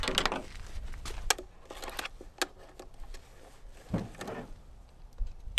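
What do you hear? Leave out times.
Gear being handled and packed up: irregular rustling with several sharp clicks, over a low rumble on the microphone.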